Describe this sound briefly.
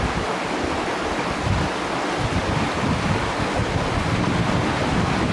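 Steady rush of river current flowing over rocks, with wind blowing on the microphone in uneven low gusts.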